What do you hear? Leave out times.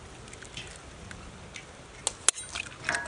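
Eggs being cracked open with knives: scattered sharp taps over a faint background.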